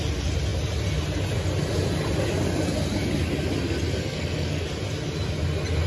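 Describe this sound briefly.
Covered hopper cars of a freight train rolling past, their steel wheels on the rails making a loud, steady rumble.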